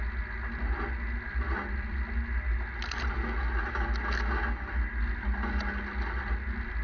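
Cab tractor towing a trailed field sprayer across a field, heard from a camera on the sprayer boom: a steady machine drone with a heavy low rumble, and a few short sharp clicks or rattles from about two and a half to five and a half seconds in.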